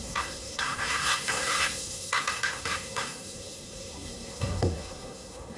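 Metal spoon scraping and tapping around a pan, spreading melting butter, with the butter sizzling under it. The scrapes and taps come irregularly, several in the first half and one more near the end.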